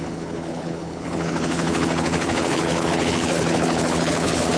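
Small helicopter running on the ground: a steady engine drone with rapid rotor-blade chopping, growing louder about one and a half seconds in.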